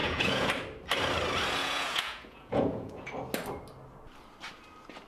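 Cordless power tool run in several bursts, about a second each, then shorter ones, while working on fasteners at a car's front wheel.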